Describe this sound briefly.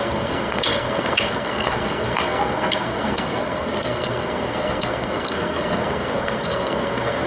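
Close-up chewing and wet mouth clicks of a man eating rice and bony rui fish tail by hand.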